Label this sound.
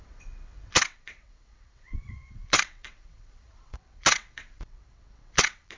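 airsoft pistol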